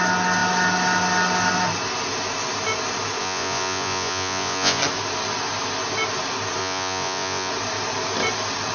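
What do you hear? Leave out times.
Stepper motors of a CNC router whining at one steady pitch as the machine moves its head toward the tool-length probe.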